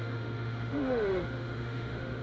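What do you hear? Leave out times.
Kawasaki Z800 inline-four engine running steadily at low speed, with wind and road noise.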